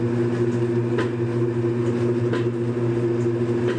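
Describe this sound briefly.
Kenmore Series 80 belt-driven top-load washing machine running its spin cycle.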